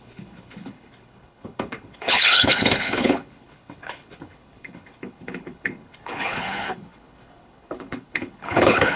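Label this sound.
electric screwdriver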